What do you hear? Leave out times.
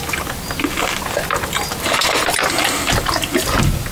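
Table knife sawing through a cooked steak on a wooden cutting board, in irregular spells of short scraping strokes, with a few sharp knocks of the blade and fork against the board.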